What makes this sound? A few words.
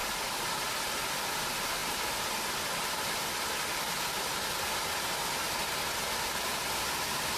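waterfall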